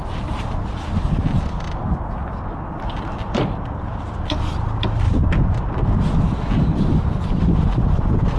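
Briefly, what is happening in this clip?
Hard-shell rooftop tent being closed by hand: fabric walls rustling as they are folded and pushed in, with scattered clicks and knocks from the shell and frame. Wind gusts buffet the microphone several times.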